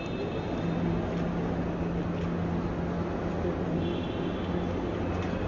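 Steady din of road traffic and a crowd at an airport terminal kerb, with a continuous low hum underneath.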